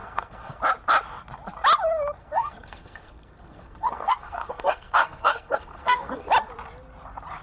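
Several small dogs yapping in short, sharp barks mixed with whines, in quick bursts with a lull of about a second just before the middle.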